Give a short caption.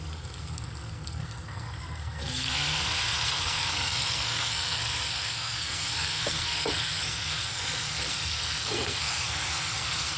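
Sliced onion and minced garlic sizzling in hot oil in a nonstick frying pan, stirred with a wooden spatula that scrapes and taps the pan now and then.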